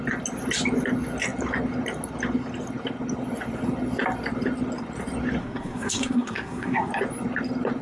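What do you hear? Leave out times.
Mouth chewing scallops in oyster sauce, with many short smacks and clicks coming irregularly throughout, over a faint steady hum.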